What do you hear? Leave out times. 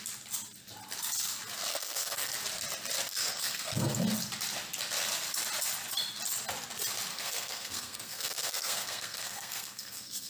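Plastic potato chip packets crinkling and rustling in hands while chips are crunched and chewed, a steady crackle of small sharp sounds.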